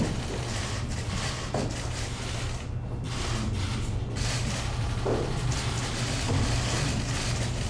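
Steady low room hum with a few short soft knocks and rustles of movement, four of them spread through the stretch.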